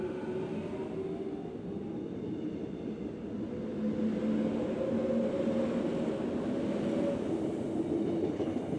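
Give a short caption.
Korail Class 361000 electric multiple unit pulling away from the platform: its traction motors whine in a stack of tones rising steadily in pitch as it accelerates, over the rumble of wheels on rail.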